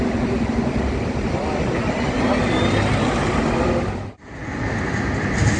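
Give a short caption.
Road traffic at a bus stop, with a diesel bus running as it pulls in and moves off.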